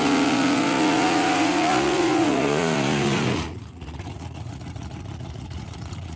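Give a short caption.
Street-race car engines running loud and steady.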